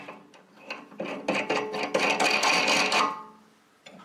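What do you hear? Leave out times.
Vevor MX-S716G mini metal lathe running under power, driving its carriage through the change gears to cut a thread: a steady machine hum with several pitches.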